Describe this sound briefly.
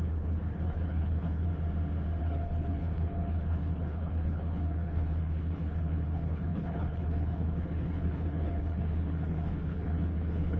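A river water bus's engine runs steadily with a deep, unbroken drone, heard from the outer deck. Water rushes along the hull beneath it.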